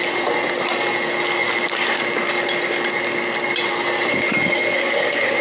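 Stand mixer motor running steadily and quietly as it beats choux paste, with a few faint clinks of metal sheet pans being handled.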